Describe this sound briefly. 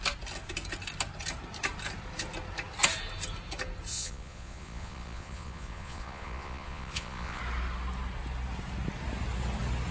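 TGB Blade 550 ATV's single-cylinder four-stroke engine idling steadily.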